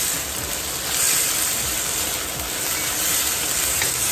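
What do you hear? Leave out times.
Diced pork with garlic and onions sizzling steadily in a nonstick wok as it is stir-fried with a wooden spatula, with a few light clicks of the spatula against the pan. The pork is sautéing toward browning.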